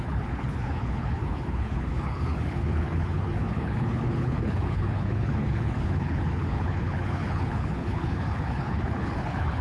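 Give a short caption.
Steady hum of distant road traffic, an even noise with no single vehicle standing out.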